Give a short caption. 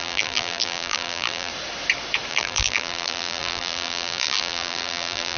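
Computer keyboard keys being typed, sharp separate clicks at an uneven pace.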